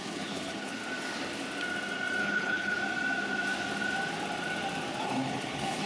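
Toronto subway train, a Bombardier T1 car, accelerating out of a station: its traction motors whine with a slowly rising tone over the rumble of the wheels, growing gradually louder.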